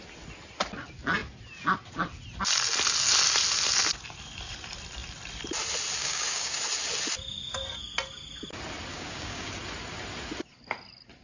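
Ducks quacking, about six short calls, followed by stretches of loud rushing noise that start and stop abruptly.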